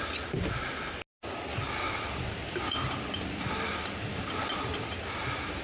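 Light metallic clinks and taps from a stainless-steel tumbler and its cap being handled, the sharpest clink coming about three seconds in, over a steady background hiss. The sound drops out briefly twice.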